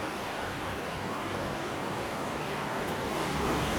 sound of the waves, At the seaside, Standing on the rocky shore
Zoom H2n MS+XY